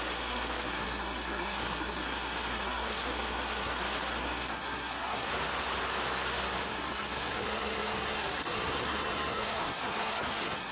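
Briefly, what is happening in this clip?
Leyland Olympian three-axle double-decker bus's diesel engine heard on board, its pitch climbing and dropping back several times as it changes up through the gears while the bus picks up speed, over steady road and wind noise.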